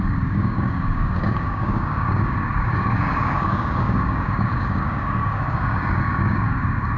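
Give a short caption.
Motorcycles idling at a standstill: a muffled low rumble under a steady hum.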